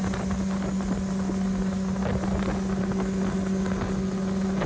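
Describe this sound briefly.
Speedboat engine running under way at a steady, unchanging hum, with wind buffeting the microphone.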